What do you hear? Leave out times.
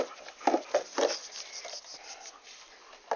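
Dogs making short, irregular vocal sounds with pauses between them.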